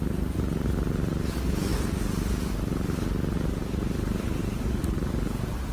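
Domestic cat purring steadily while being scratched on the cheeks and head.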